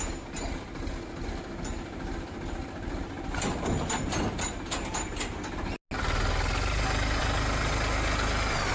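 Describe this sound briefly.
Tractor diesel engine idling with an even pulsing. After a sudden cut, the Massey Ferguson tractor's engine runs louder and its level rises and falls.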